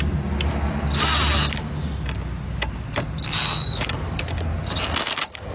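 Cordless driver spinning a socket on a bolt in two short whirring bursts, about half a second in and again around two and a half seconds in, over a steady low hum, with a few sharp clicks near the end.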